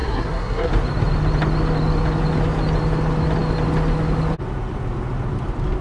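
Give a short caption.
Car engine and road noise heard from inside the cabin while driving, a steady drone.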